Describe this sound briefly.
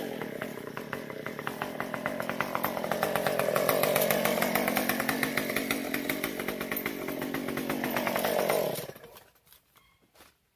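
Gas chainsaw clearing brush at the base of a tree.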